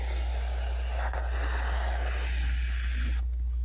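Liquid glue squeezed from a soft plastic squeeze bottle in a line across a paper page: a faint, steady hiss that stops shortly before the end.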